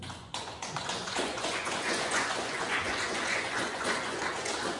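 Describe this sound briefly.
The quartet's final chord of piano, guitar and upright bass rings out and dies away.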